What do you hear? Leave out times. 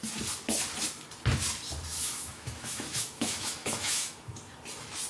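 Scattered light taps and knocks in a small quiet room.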